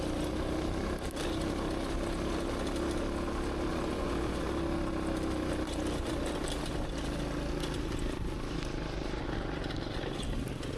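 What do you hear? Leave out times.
Aveta Ranger Max Explorer motorcycle engine running while ridden, its revs rising and falling, with occasional knocks and clatter.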